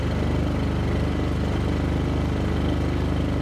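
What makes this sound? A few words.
boat engine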